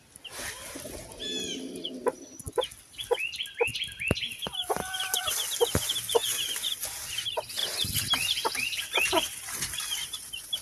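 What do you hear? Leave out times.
Baby chicks peeping faintly in quick runs of short, high chirps that dip in pitch, with a few lower clucks from the hen and scattered light clicks.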